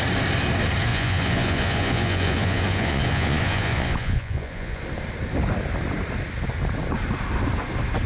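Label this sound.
wind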